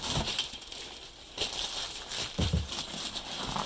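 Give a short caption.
Bubble wrap and plastic packaging rustling and crinkling as it is pulled about in a cardboard box.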